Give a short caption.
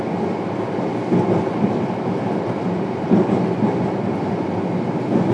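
Running noise inside a JR Kyushu 303 series electric train's motor car.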